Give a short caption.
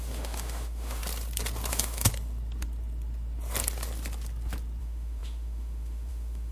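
Bursts of crinkling and rustling, like material being handled, with a few small sharp knocks, over a steady low hum.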